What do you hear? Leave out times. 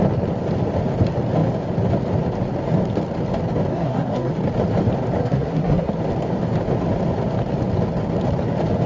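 Rain falling steadily on the roof of a ute, heard from inside the cab as a dense, even, muffled patter.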